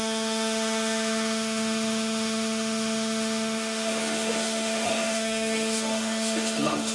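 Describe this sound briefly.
Hydraulic pump motor of a 1998 Boy 22 D injection moulding machine running with a steady, even hum, while its oil-warming circuit brings the hydraulic oil up toward its recommended 40 degrees.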